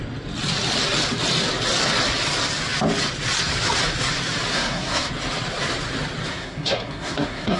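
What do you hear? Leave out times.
Thin plastic bag wrapping crinkling and rustling as it is pulled and bunched off a machine, with a few light knocks scattered through.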